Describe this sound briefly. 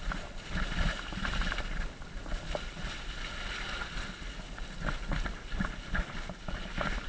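Mountain bike rolling over a wet, muddy, rutted track: tyre noise and splashing through mud and puddles, with irregular knocks and rattles from the bike over the bumps.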